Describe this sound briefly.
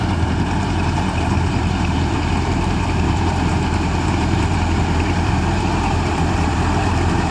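Tractor-mounted mini combine harvester on a Farmtrac 6055 tractor, running steadily as it cuts and threshes standing wheat: the tractor's diesel engine and the machine's threshing gear make a constant low hum.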